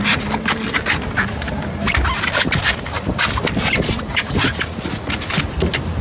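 Irregular sharp knocks and clicks over a low rumble from a small boat on choppy sea while a fish is fought on rod and reel.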